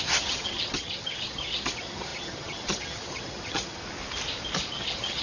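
A short-handled hand tool chopping into forest soil, digging with sharp strikes about once a second. Small birds chirp in the background.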